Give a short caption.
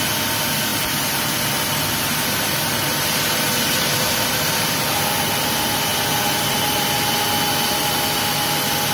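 Large CNC gantry milling machine with a right-angle milling head running: a steady mechanical hum and hiss carrying several constant whining tones.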